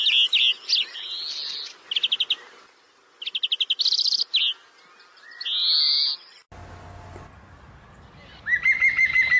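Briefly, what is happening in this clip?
Birds calling.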